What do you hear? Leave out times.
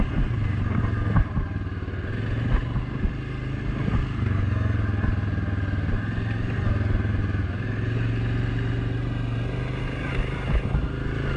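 Off-road vehicle engine running steadily while driving a trail, with frequent knocks and rattles from the machine jolting over rough ground.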